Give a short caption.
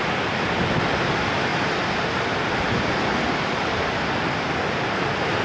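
Ocean surf washing and breaking as a steady rush, with wind blowing across the microphone.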